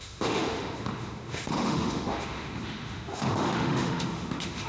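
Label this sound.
tennis ball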